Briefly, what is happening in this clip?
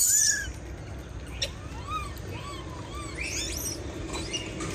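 Small birds chirping, short arching calls repeated throughout over a steady low rumble. Several louder harsh noisy bursts break in.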